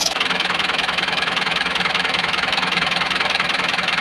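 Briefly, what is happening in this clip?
Hyundai Coaster minibus's diesel engine being started: a few clicks, a short crank.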